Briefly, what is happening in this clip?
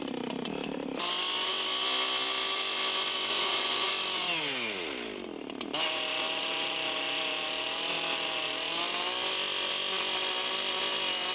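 Gasoline chainsaw running near full throttle as its bar cuts into a log to clear out a lock notch.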